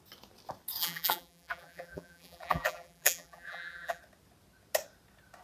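Plastic and cardboard mouse packaging being handled: scattered light clicks and taps, with a sharper click about three seconds in and a brief rustle just after.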